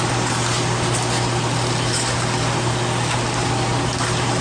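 Scissors snipping through paper: a few scattered short cuts, the clearest one right at the start and several more near the end, over a steady low hum.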